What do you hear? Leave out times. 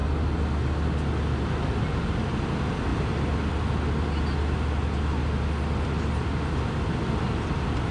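Steady low drone of an airliner cabin in flight: the constant engine and airflow noise heard inside the passenger cabin.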